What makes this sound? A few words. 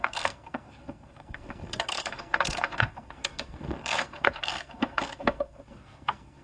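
ratchet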